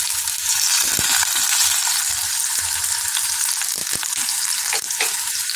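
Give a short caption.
Sliced onions frying in hot oil in a pan, a steady crackling sizzle, with a few light knocks as they are stirred.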